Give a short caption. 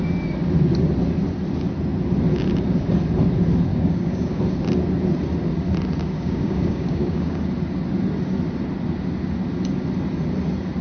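Heard from inside the carriage, a London Underground District Line S7 Stock train runs along the track with a steady low rumble of wheels on rails. A few faint clicks and brief high squeaks come through over it.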